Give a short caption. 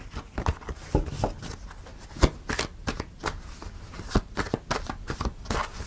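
A deck of tarot cards being shuffled by hand: a continuous run of quick, irregular papery clicks and slaps as the cards slide and knock together.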